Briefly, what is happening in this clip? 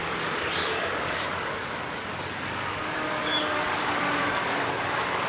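Steady roadside traffic noise, with a few faint clicks.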